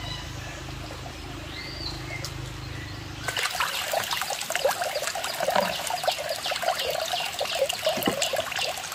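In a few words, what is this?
bird, stream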